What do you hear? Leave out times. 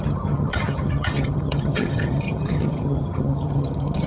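Blue-eared pheasant pecking food off a wooden board and dish.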